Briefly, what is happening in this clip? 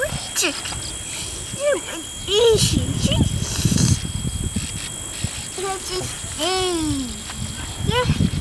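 A man's wordless vocal sounds: short pitched calls that glide up and down.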